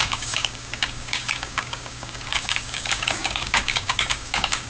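Typing on a computer keyboard: a run of irregular, fairly faint keystroke clicks, with a short pause about halfway through.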